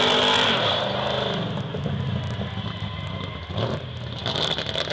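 Car doing a burnout: the engine is held at high revs while the tyres squeal loudly. It eases off about a second in, and the engine then runs on more quietly, with a few louder bursts near the end.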